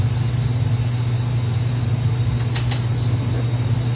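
A steady low hum of background machinery, with no speech.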